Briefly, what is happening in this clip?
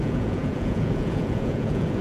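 Steady road and tyre noise with engine hum, heard from inside a car cabin cruising on a motorway.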